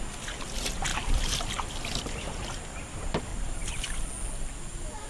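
Shallow river water sloshing and running around a plastic toy dump truck, with a low rumble, scattered light knocks and one sharp click about three and a half seconds in.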